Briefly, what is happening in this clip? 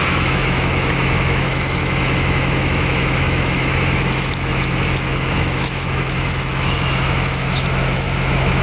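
Automatic cartoning machine running: a steady mechanical hum with a fast, regular beat underneath.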